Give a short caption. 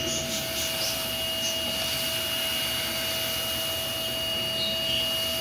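Shark vacuum cleaner running with a steady whine, its cut-off plastic bottle nozzle sucking empty bird-seed husks out of a pile of seed, with scattered crackling as the husks rattle in. The wide opening pulls in only the light empty husks and leaves the heavier good seed behind.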